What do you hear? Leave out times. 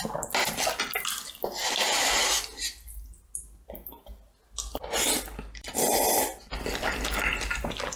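Close-miked slurping of creamy, sauce-coated carbonara spicy chicken cup noodles, with wet smacking chews between several long slurps.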